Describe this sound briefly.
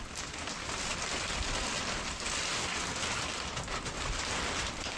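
Heavy rain falling, a steady rushing noise with many short, sharp hits scattered through it.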